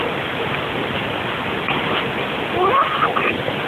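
Mostly near silence, with a small click just before the middle, then a baby's brief, faint coo that wavers up and down in pitch about three seconds in.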